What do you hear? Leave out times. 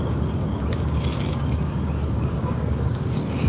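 Light metallic clicks and jingles of a crankbait lure's treble hooks and snap being handled by fingers, a few separate ticks over a steady low background rumble.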